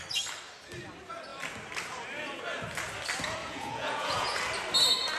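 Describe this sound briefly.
Basketball bouncing on a hardwood gym court.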